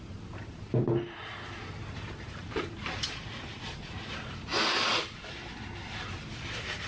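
A glass mug set down with a clunk about half a second in, then a paper napkin rustling and one hard nose blow into it about four and a half seconds in.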